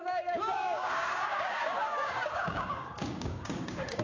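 Several young men shouting and screaming together in excitement, one yelling '진짜!'. Heavy thumps come near the end as someone jumps and stamps on the floor.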